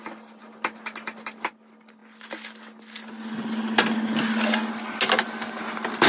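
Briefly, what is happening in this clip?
Kitchen handling sounds from making granola: spoon, metal bowl and baking sheet scraping and clinking.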